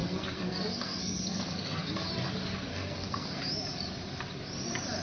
Dubrovnik, July 1992, washing the pavement after 9 months of siege - Stradun, 1992, water finally
main street of old Dubrovnik, voices of inhabitants, swallows, city-tower bells, voices of workers openning access to water, jet of water